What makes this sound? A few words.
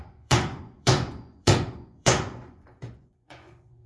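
MIG welder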